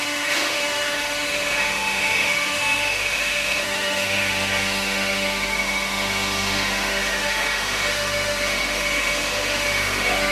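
Transformer oil filtration machine running: its electric vacuum pump and inlet and outlet oil pumps give a steady drone with a low hum.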